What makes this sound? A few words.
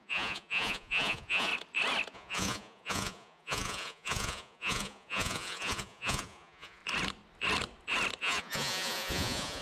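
ratchet wrench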